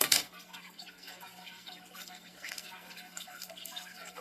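Small clicks and taps of fingers handling a glass wax-melt burner while fishing a packet out of melted soy wax, with one sharp knock about a third of a second in. A faint steady low hum runs underneath.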